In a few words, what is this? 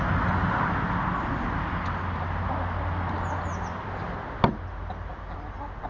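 chicken feeder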